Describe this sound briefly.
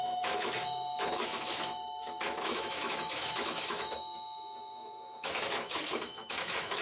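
1972 Bally Little Joe electromechanical pinball machine clattering with relays, stepper units and score reels in quick runs of clicks, with its retrofitted chime set of two door chimes and a bell ringing over them.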